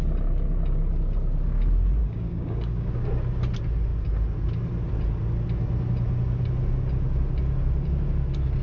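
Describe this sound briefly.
Semi truck's diesel engine running, heard from inside the cab as the truck drives slowly.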